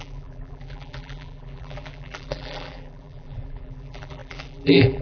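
Computer keyboard keystrokes, faint and irregular: an encryption password being typed twice at a terminal prompt, then a short command entered.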